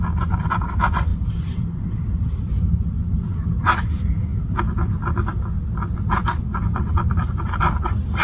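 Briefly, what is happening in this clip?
Pilot Falcon fountain pen, its soft fine nib custom-ground to a flexible italic, scratching over paper as cursive handwriting is written. The scratching comes in short bursts stroke by stroke, with brief clicks between them.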